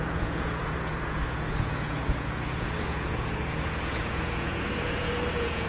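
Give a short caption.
Wheel loader diesel engine running steadily.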